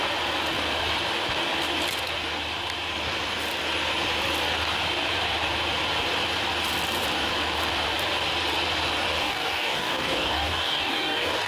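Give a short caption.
Dyson DC40 ball upright vacuum cleaner running steadily as it is pushed over a wooden floor, with a few sharp clicks of debris being sucked up.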